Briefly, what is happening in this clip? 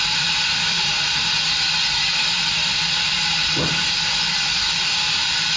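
A small steam locomotive letting off steam in a steady, loud hiss.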